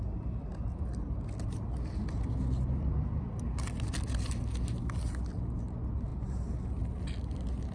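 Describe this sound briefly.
Aluminium foil and a paper wrapper crinkling and rustling as a burrito is handled and eaten, many short crackles over a steady low rumble in a car cabin.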